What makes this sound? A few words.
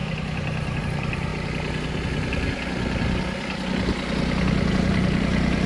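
tractor engine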